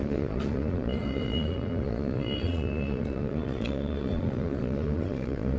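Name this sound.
rumble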